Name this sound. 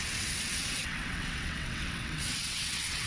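background noise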